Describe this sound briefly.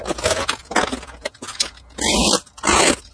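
Utility knife cutting through the tape and cardboard of a shipping box: a run of scrapes and sharp ticks.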